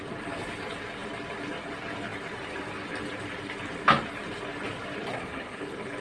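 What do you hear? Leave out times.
Jackfruit and pork simmering in coconut milk in a wide metal pan: a steady bubbling hiss as the sauce reduces.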